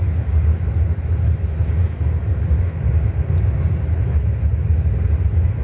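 A steady low rumble of background noise, even throughout, with no distinct events.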